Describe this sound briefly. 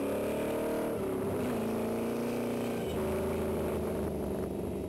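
Off-road 4x4 engine revving hard, very loud, its pitch climbing and dropping repeatedly.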